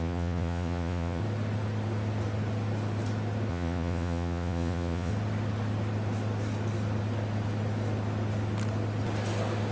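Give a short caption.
A steady low hum, with faint scrapes and ticks from a knife skinning a crocodile.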